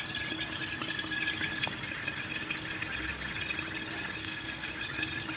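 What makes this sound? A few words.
refrigerant venting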